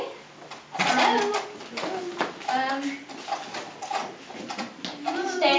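Children's voices speaking and calling out indistinctly in a room, with a light knock or two.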